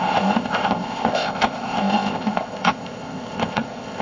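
Sewer inspection camera being pulled back out of the drain line, with a handful of sharp clicks and knocks from the push cable and camera head over a steady mechanical hum.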